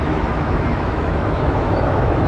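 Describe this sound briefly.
Jet engines of a four-engine Boeing 747 freighter on final approach with its landing gear down, a steady rushing noise with low rumble.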